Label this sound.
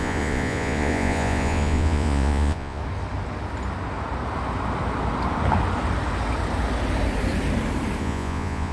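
tram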